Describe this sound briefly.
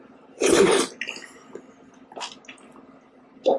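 Close-up eating of grape-topped jelly: wet slurps, squelches and chewing of soft jelly and red grapes, with light clicks of a spoon scooping in plastic cups.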